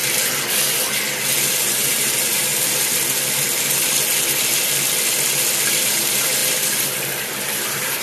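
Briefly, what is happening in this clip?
Tap water running steadily into a sink and splashing over a wet Yorkshire terrier being rinsed.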